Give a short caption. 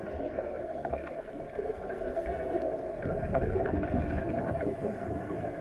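Scuba divers' exhaled bubbles from their regulators, heard muffled through an underwater camera.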